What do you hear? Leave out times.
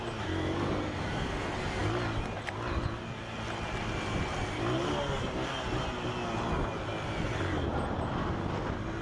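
Honda CG 125's single-cylinder four-stroke engine running under way, its revs rising and falling again and again as it accelerates and changes gear, over steady wind and road noise.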